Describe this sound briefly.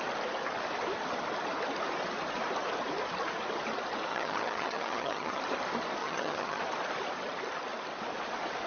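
Stream water rushing steadily over rocks.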